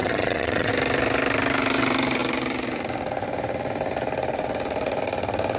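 Small engine of a miniature PVC walking tractor, built to sound like a paddy-field diesel, running steadily with a rapid knocking beat as the toy drives itself. It eases slightly about halfway through.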